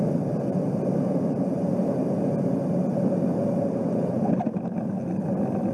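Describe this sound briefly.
Small plane's engine and propeller droning steadily, heard inside the cabin.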